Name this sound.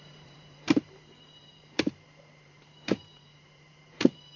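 sago pounding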